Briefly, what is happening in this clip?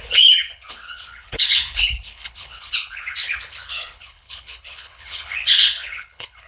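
Zebra finches calling: a near-continuous stream of short, repeated calls and chatter, with a few louder single calls standing out now and then.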